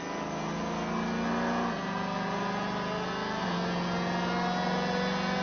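Ford Mustang's engine and exhaust under hard throttle on a chassis dyno, pitch climbing steadily, dropping abruptly twice, about two seconds in and again past three and a half seconds, then climbing again.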